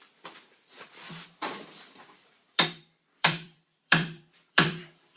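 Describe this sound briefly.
Steel axe chopping into a log being hewn square, sharp wooden blows.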